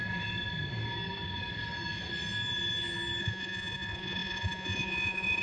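Wheels of a CSX freight train of tank cars squealing as it rolls past: several steady high-pitched squeals over the low rumble of the cars, with another squeal joining about four and a half seconds in.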